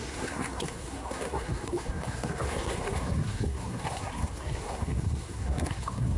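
Water lapping and splashing around a belly boat (float tube), with wind rumbling on the microphone that grows louder near the end.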